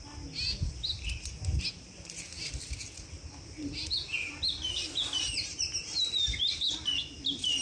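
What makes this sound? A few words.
bird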